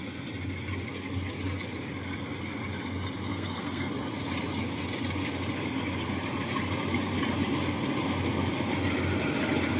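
Two rice combine harvesters running at work, cutting rice, a steady engine hum with a throbbing low beat that grows steadily louder as they come closer.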